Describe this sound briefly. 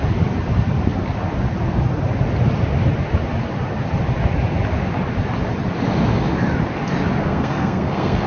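Steady low outdoor background rumble with some wind noise on the phone microphone, and a few faint clicks.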